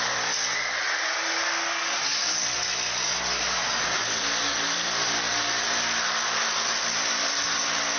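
Corded electric drill running continuously while drilling overhead into the ceiling to fix a gypsum-board ceiling frame, its motor pitch shifting a little under load.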